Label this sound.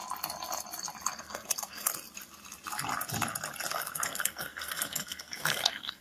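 pouring water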